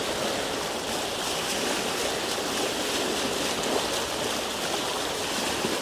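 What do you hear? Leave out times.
Steady rush of water and spray, like a hull running fast through the sea, starting abruptly just after a motor's drone stops.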